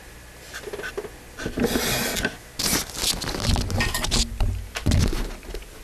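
Handling noise: irregular rustling and scraping with several short knocks, the loudest a dull thump about five seconds in.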